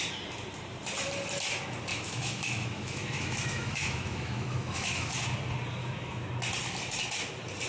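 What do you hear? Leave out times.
Skewb puzzle being turned rapidly by hand: irregular plastic clicks and clacks as the corner turns snap into place.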